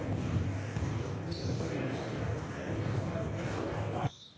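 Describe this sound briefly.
Live basketball game sound in a gym: a basketball bouncing on the hardwood floor and players' unintelligible voices echoing around the hall.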